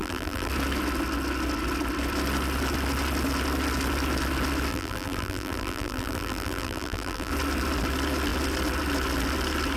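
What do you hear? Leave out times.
ATV engine running steadily at an even throttle, heard close up from a camera on the machine's front rack.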